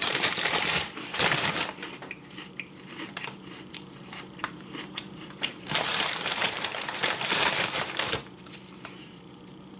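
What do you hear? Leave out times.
Cheetos being crushed by hand over a tortilla.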